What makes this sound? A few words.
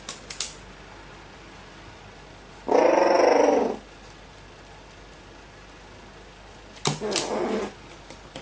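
crow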